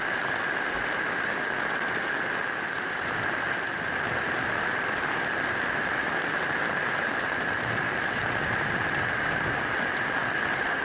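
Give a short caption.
Heavy tropical downpour: a steady, loud hiss of rain falling on a dirt street, trees and roofs.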